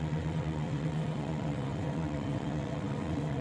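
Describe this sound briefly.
Front-loading washing machine running, a steady motor hum with a faint wavering whine as the drum turns the wet load.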